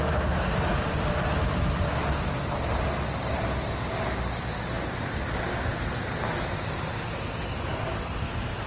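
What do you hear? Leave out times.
Heavy tractor unit's diesel engine pulling a multi-axle low-loader carrying a railway carriage at walking pace, growing louder as it comes close and passes.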